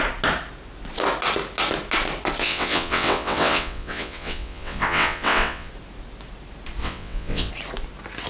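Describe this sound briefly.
A deck of cards shuffled by hand.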